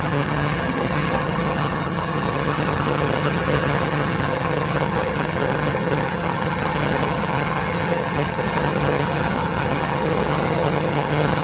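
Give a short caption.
Steady street noise of motor traffic, with engines running and idling.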